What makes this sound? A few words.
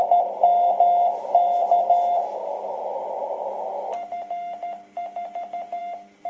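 radio transceiver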